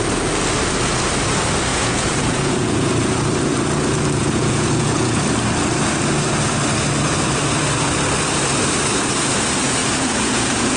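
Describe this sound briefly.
Heavy rain hissing steadily, with diesel trucks' engines rumbling as they drive through floodwater on the road.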